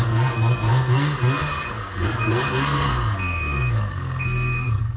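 Snowmobile engine revved up and down in short blips while the sled waits to be driven into the trailer. A vehicle's backup alarm beeps about once a second alongside it and stops near the end.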